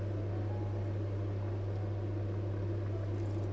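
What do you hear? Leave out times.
A steady low hum, with a few faint pops from a pot of lentil soup simmering at a boil.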